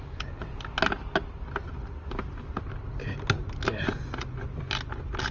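Hand socket ratchet with a deep socket clicking as a bolt is worked loose, a few scattered clicks at first, then quicker runs of clicks from about halfway through.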